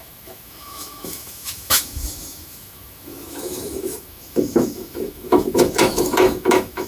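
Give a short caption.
Two bursts of quick small clicks and knocks from hands working at the rubber-booted ignition lead and fittings on the burner cover of a Vaillant wall-mounted gas boiler.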